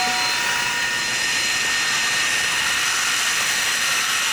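Bridgeport milling machine's end mill cutting 7075 aluminum: a steady high-pitched whine of spindle and cut over a hiss.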